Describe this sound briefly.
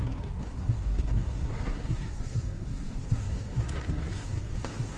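Low, steady rumbling ambience with scattered rustles and clicks.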